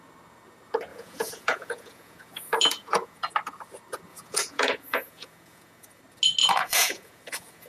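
Hard plastic housing of a TP-Link TL-WA5210G outdoor wireless unit clicking and knocking as it is handled in the hands: a series of short, sharp clicks, with the loudest knock near the end.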